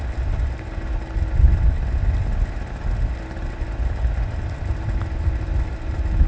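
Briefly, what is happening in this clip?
Compact excavator's diesel engine running under load while its hydraulic arm digs, with a steady whine that cuts in and out.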